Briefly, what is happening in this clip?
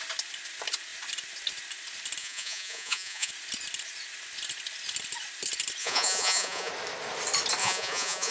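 Two people eating noodles fast: metal forks clink and scrape on ceramic plates, with slurping.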